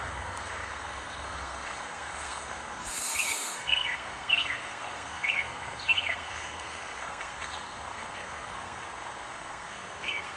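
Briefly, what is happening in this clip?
A small bird giving short, falling chirps in runs of four or five with pauses between, faint over steady outdoor background noise.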